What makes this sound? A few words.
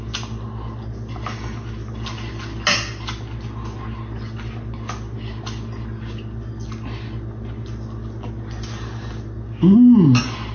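fork on plate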